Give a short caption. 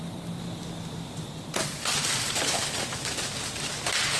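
Bow shot at a doe: sharp snaps.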